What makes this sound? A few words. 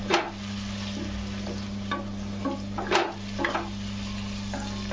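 stirring pot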